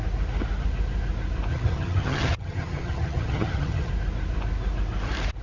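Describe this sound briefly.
Steady low rumble of a WDM 3D ALCo diesel locomotive hauling an express train as it approaches from a distance.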